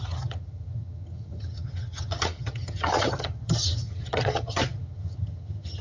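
Paper pages and plastic packaging of a cross-stitch kit rustling and crinkling as they are handled, in short irregular rustles with a few sharper crackles over a low steady hum.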